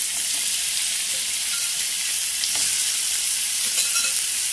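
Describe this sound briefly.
Turmeric-and-chili-marinated fish steaks sizzling steadily in shallow oil in a non-stick frying pan, with a few light knocks.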